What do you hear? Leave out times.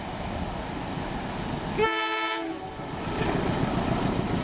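Diesel-hauled passenger train passing close at speed.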